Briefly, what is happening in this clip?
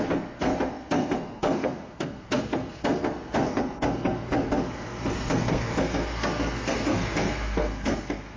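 Small hammer tapping down a dent in a car's sheet-metal roof edge in paintless dent repair.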